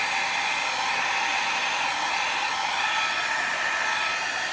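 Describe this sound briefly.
Small hair dryer running steadily.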